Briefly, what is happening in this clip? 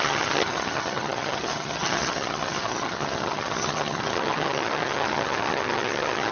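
Steady rain falling and pattering on surfaces.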